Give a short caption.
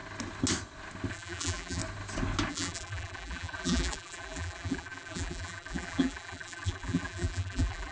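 Irregular sharp clicks and taps of wire and hands working against the stove's sheet-metal back as the neutral wire is forced into its terminal.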